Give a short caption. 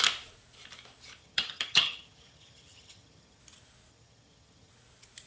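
Hands handling a cardstock butterfly and setting a glue pen back in its stand.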